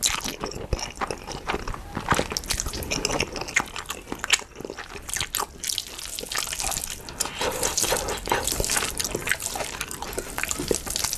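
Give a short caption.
Close-miked wet slurping and chewing of saucy, spicy stir-fried ramen noodles, with many small sticky mouth clicks.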